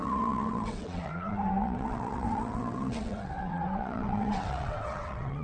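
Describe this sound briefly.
Drift car's engine revving up and dropping back again and again as the throttle is worked through a drift.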